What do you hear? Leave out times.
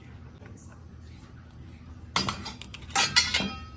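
A metal spoon clinking and scraping against a plastic tub and a stainless steel bowl while marinated crabs are scooped out of their brine.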